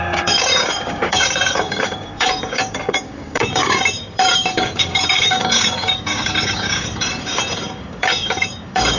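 A rapid, irregular series of sharp clinks and crashes of glass, each with a short ringing tail. About eight and a half seconds in it gives way to the low rumble of a car driving past.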